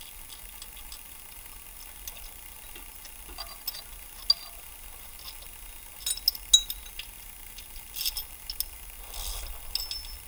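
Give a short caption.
Metal hand tools clinking and a ratchet clicking in short runs as the power steering pump's 14 mm bolts are worked loose through the pulley's access holes.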